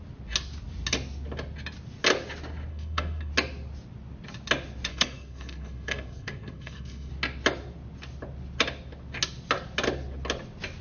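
Ratchet wrench clicking in irregular spurts of sharp clicks as it turns the brake booster mounting nuts on a truck's firewall.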